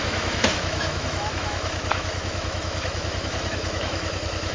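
An engine idling steadily, with a sharp click about half a second in and a fainter click about two seconds in.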